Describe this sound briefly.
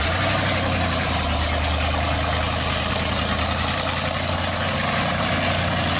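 1958 Ford pickup's engine idling and creeping along at low revs, its deep low note stepping up and down a few times as the throttle changes.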